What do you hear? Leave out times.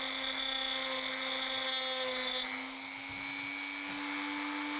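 Dremel rotary tool with a cutting disc running with a steady whine while cutting a gap across copper-clad plates.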